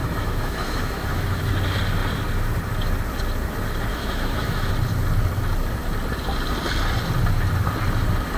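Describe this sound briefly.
Choppy sea water slapping and sloshing against the hull of a fishing boat.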